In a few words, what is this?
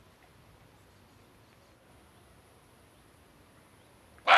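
muntjac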